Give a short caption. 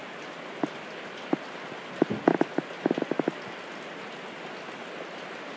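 Steady rain falling.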